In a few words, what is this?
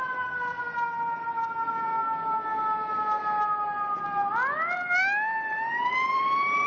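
siren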